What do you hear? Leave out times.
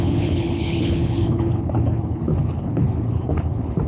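Footsteps along a gravel path as the person filming walks, over a steady low rumble of wind or handling noise on the phone's microphone, with a few scattered crunches and clicks.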